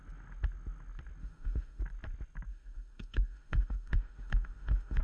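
Hoofbeats of a horse moving at speed over a sandy cross-country track, a quick uneven run of thuds, with wind rumbling on the microphone.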